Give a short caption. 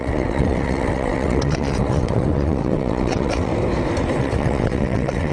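Wind buffeting the microphone of a bicycle speeding down a paved hill road, with the rumble of the tyres and small knocks and rattles from bumps.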